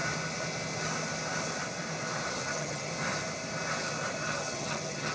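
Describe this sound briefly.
An Airbus A320 airliner's jet engines running steadily at taxi power as it rolls away across the airfield, heard as an even rush with a faint steady whine.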